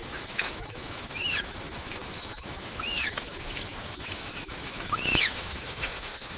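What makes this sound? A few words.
insects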